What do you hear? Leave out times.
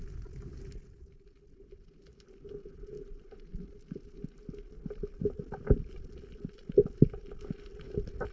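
Muffled underwater sound from a diver's camera: low rushing and rumbling of water as the spearfisher swims, with scattered sharp clicks and knocks over a steady low hum.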